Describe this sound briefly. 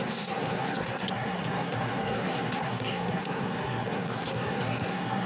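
Steady low machine hum.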